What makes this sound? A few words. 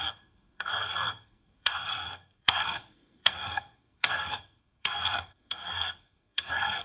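metal file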